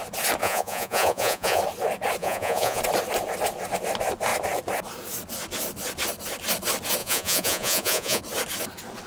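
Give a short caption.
A deglazer-wetted cotton ball, held in forceps, scrubbed rapidly back and forth over the leather upper of an Air Jordan 1 to strip its old finish.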